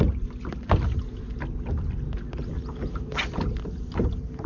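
Water lapping against the hull of a small fishing boat, with scattered irregular knocks and one louder brief noise about three and a half seconds in.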